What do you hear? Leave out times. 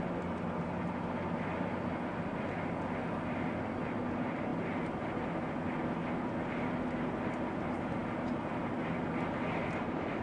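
Steady engine and tyre noise of a car driving at speed along an open road.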